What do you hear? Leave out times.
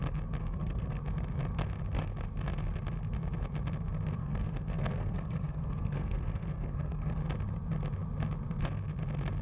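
Wind buffeting the microphone of a bike-mounted camera while riding, a loud, steady low rumble with tyre noise from the road, broken by frequent small clicks and knocks.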